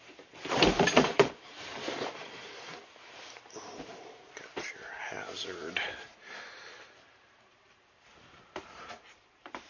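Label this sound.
speech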